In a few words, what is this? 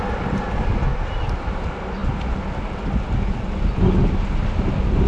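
wind noise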